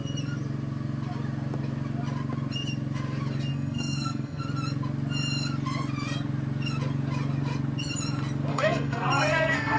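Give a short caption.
Open-air cricket ground ambience: a steady low hum under distant voices and scattered short high chirps.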